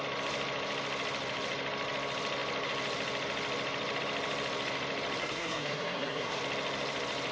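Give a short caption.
Helicopter engine and rotor running steadily.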